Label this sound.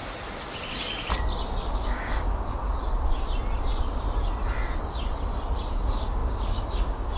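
pig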